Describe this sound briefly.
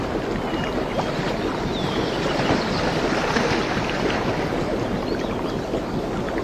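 Steady wash of distant surf with wind on the microphone.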